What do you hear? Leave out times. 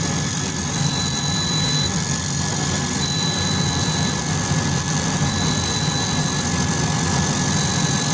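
Fiber laser marking machine deep-engraving aluminum, running steadily: an even hum and hiss, with a faint high tone pulsing on and off in a regular rhythm.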